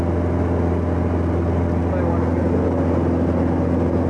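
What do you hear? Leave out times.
Light aircraft's engine and propeller droning steadily inside the cabin in cruise flight, holding one low pitch throughout.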